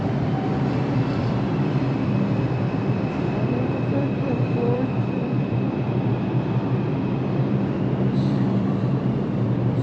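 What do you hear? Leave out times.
New York City subway train running through the station.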